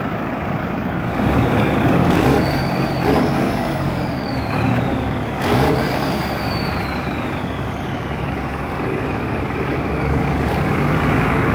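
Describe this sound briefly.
Diesel farm tractor engines running as a convoy drives past, with the rumble of many engines at once.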